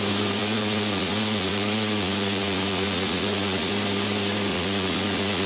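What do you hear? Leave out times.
Steady static hiss with a constant low electrical hum under it, the background of an open radio or intercom channel with no one transmitting.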